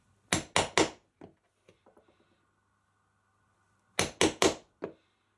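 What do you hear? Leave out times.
Hammer striking a steel stitching chisel to punch stitch holes through leather laid on a wooden board.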